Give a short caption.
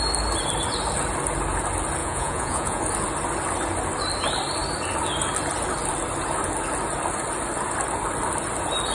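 Insects, crickets by the sound of it, chirring steadily and high-pitched, with a few short, high chirps scattered through, over a low hiss.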